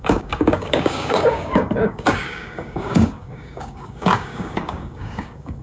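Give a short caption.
Scattered light clicks and taps of makeup tools being handled.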